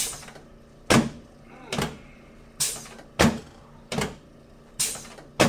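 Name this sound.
back pushes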